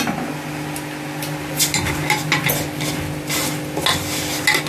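A hand stirring and rubbing a dry mix of flour, semolina, sugar and fennel seeds in a stainless steel bowl, with scattered light clicks and scrapes against the metal.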